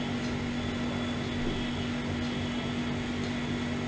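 Steady background hum of a room, with one held low tone running through it, and a faint soft knock about one and a half seconds in.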